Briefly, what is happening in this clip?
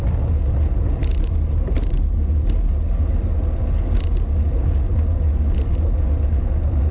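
Steady wind rumble on a bicycle-mounted camera's microphone, mixed with tyre noise on asphalt while riding, and scattered sharp clicks and ticks.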